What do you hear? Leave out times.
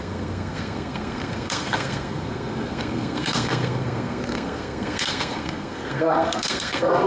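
Oil filter being unscrewed with a hand tool.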